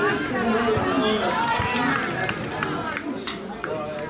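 Several voices calling and shouting across an open playing field, with a few short, sharp knocks in between.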